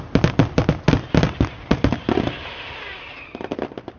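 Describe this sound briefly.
Daytime fireworks.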